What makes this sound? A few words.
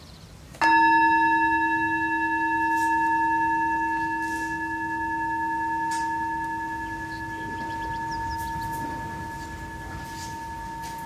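singing bowl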